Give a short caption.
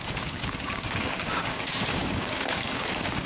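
CTM Ridge Xpert mountain bike rolling fast over a dirt trail: a steady rush of tyre and wind noise with constant rattling and sharp clicks and knocks from the bike over bumps.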